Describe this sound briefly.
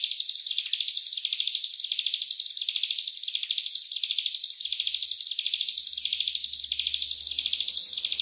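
Cigun (hill prinia) singing in its rapid 'nembak' style.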